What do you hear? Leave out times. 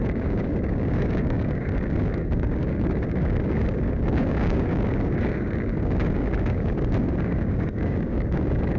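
Heavy wind buffeting on the microphone of a camera mounted on a mountain bike riding fast downhill, mixed with the rattle and clatter of the bike and its tyres over a dirt trail.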